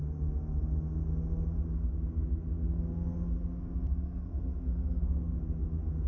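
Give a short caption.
Renault Clio 182's 2.0-litre four-cylinder engine at racing load, heard from inside the cabin: the engine note climbs and drops several times through gear changes and braking.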